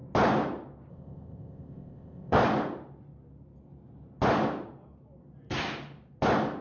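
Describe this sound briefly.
Ruger 10/22 .22 LR semi-automatic rifle firing seven single shots, each a sharp crack with a short ringing tail.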